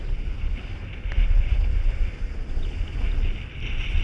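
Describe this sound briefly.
Skis hissing and scraping over firm snow on a fast downhill run, with wind buffeting the camera's microphone as a low rumble.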